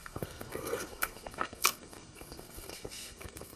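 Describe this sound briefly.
Close-miked chewing of a mouthful of rotisserie chicken dipped in cheese sauce, with scattered small mouth clicks.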